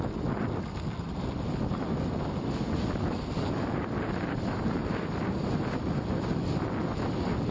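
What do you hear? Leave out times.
Wind buffeting the microphone of a handlebar-mounted GoPro Hero 2 on a moving bicycle.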